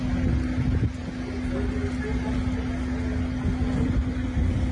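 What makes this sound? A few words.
vehicle engine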